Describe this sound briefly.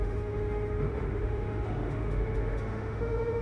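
Tobu 9000 series electric train with AFE chopper control running, heard from inside a car.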